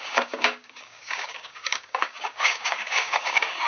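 Cardboard packaging being handled: the tablet box and its inner tray sliding, scraping and knocking, with irregular clicks and rustles throughout.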